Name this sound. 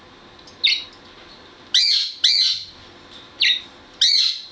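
parrot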